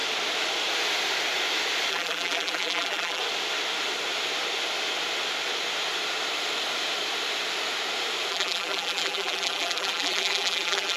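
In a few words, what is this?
locomotive blower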